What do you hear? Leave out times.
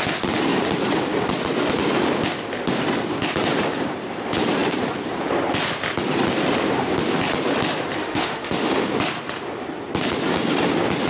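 Epic Fireworks Bunker Buster multi-shot firework cake firing, shot after shot in quick succession, launches and bursts overlapping into a continuous barrage.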